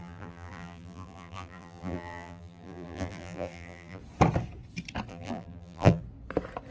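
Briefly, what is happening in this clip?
Handling noise from a camcorder and its packaging: scattered clicks, knocks and rubbing as the camera is moved about and set down among plastic wrap and cardboard.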